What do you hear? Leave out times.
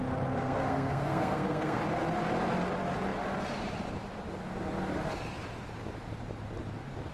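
Subaru EJ20 flat-four boxer engine with a fully de-catted exhaust and Fujitsubo back box, pulling under acceleration.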